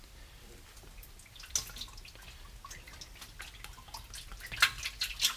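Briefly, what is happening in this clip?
ISO 46 hydraulic oil pouring from a plastic gallon jug into an open machine gearbox, the stream splashing onto the gears in long stretches. A few sharp knocks from handling the jug.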